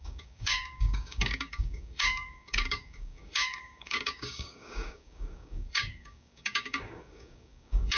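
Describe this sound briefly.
3D-printed flip lid on a water bottle being clicked open and shut by hand: repeated sharp plastic clicks.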